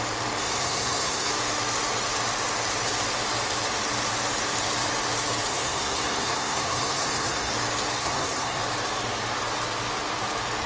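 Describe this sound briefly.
Pecan pancake batter sizzling in hot oil in a nonstick frying pan.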